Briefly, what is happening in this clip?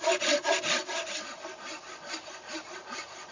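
Long-bladed hand saw cutting through a log in steady, rhythmic back-and-forth strokes, with a ringing note from the blade under the rasp of the teeth.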